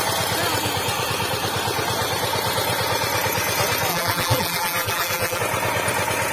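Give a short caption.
Single-cylinder diesel engine of a walk-behind power tiller idling, a steady, even beat that holds unchanged throughout.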